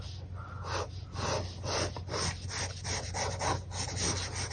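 Pencil scratching on a paper legal pad as a curve is sketched, in a series of short, quiet strokes.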